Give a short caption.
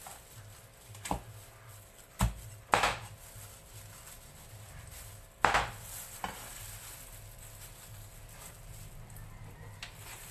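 Chef's knife slicing through roast beef on a wooden cutting board.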